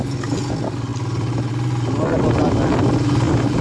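Royal Enfield Himalayan's single-cylinder engine running as the motorcycle rides along a rough road, its note rising slightly and getting louder about halfway through as it picks up speed.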